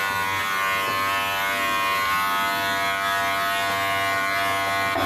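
Wahl Bravura cordless pet clippers running steadily with an even electric hum as they cut through a puppy's fluffy coat, with one short click near the end.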